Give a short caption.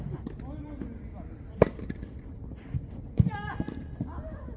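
A tennis ball struck by a racket.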